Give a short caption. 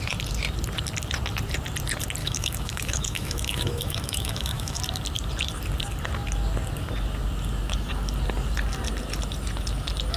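A cat chewing and biting into a raw fish.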